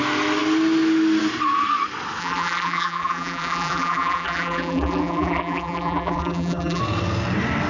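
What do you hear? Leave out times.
BMW E36 Touring drift car's engine revving up and falling back again and again as it slides, with the tyres skidding on damp tarmac.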